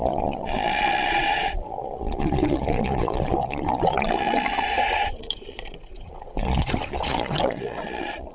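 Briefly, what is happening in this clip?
A diver breathing underwater through a regulator.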